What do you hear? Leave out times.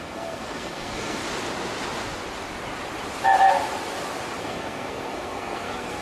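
Three-note chime whistle of LNER A4 steam locomotive 60007 'Sir Nigel Gresley'.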